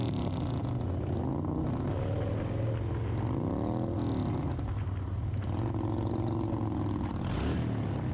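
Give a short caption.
Motorcycle engines running on the move, the bike carrying the microphone loudest, with a steady low drone and revs that rise and fall in pitch again and again over road and wind noise.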